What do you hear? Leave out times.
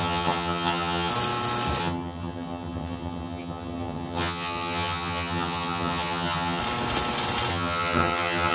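Stick-welding arc crackling and buzzing steadily as the spindle joint of a steel truck axle is welded.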